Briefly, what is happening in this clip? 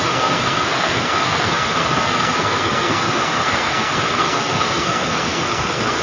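Steady rush of a waterfall and stream pouring over rock, with a thin steady high whine over it.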